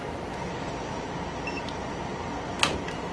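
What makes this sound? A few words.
power screwdriver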